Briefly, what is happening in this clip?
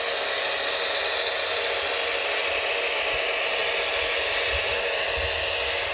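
Electric drive motor and gearbox of a radio-controlled scale Fendt 1050 tractor whining steadily as it drives.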